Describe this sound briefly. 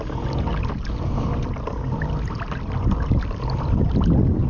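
Sea water lapping against the plastic hull of a fishing kayak over a steady low rumble.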